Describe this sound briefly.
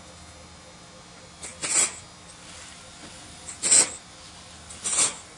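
MIG welder striking short tack welds on square steel tubing.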